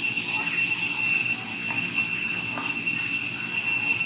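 A steady, high-pitched insect drone that holds one unchanging whine, with a few faint clicks scattered through it.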